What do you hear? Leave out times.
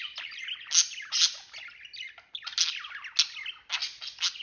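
Budgerigars warbling and chattering: a near-continuous run of fast chirps, clicks and squawks.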